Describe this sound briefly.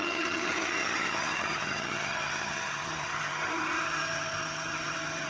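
Gaui X5 electric RC helicopter's motor and rotor blades whining at a steady pitch.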